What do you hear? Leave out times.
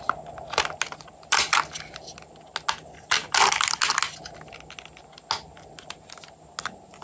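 Hard plastic toy makeup case being handled and opened: irregular clicks, taps and snaps of plastic parts, some in quick clusters, as small lipstick tubes and nail-polish bottles are handled.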